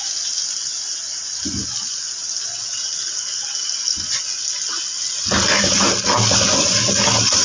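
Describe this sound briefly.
Tomato and chilli masala sizzling in hot oil in a metal pot.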